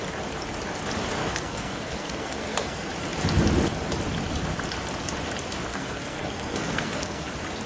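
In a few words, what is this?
frying meat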